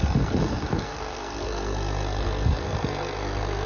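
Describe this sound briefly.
Nespresso capsule machine's pump buzzing steadily as it brews.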